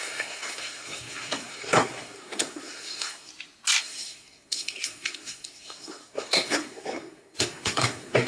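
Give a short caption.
Small screwdriver working the screws out of a ThinkPad X230's metal touchpad bracket: irregular light metallic clicks, taps and scrapes, with a few short pauses.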